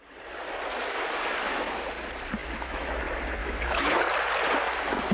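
Steady rush of waves and water, fading in at the start and swelling about three and a half seconds in, over a low steady rumble.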